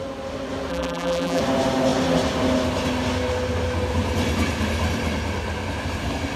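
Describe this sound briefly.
Electric locomotive and passenger coaches passing at speed. A humming tone from the locomotive swells as it comes by.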